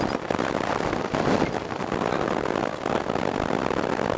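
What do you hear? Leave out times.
Wind buffeting the microphone of an open street go-kart on the move, mixed with the kart's engine and road noise, heard as a steady, dense crackling rush.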